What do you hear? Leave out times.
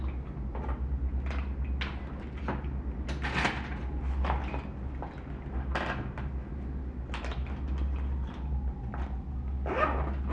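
Clatter of small objects being picked up and set down on a wooden desk.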